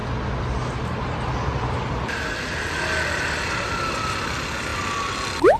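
City street ambience: a steady rumble of road traffic, with a faint whine slowly falling in pitch in the second half.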